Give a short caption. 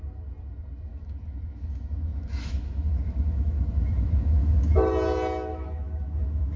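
Diesel freight locomotives and cars rumbling past at close range.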